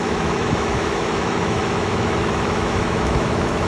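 Steady mechanical hum with a low droning tone under an even background hiss, with one faint tick under a second in.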